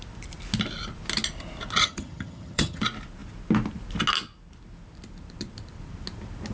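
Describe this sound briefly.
Small sharp metal clicks and clinks, irregular throughout, as a thin tool pries at the retaining clip on a padlock's brass removable core held in the fingers.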